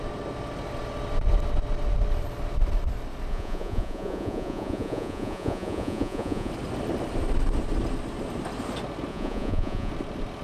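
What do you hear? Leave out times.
Fendt 724 Vario tractor and Grimme SE 150-60 potato harvester running: a steady diesel engine sound with stretches of rumbling and rattling as potatoes pour from the harvester's bunker into a trailer.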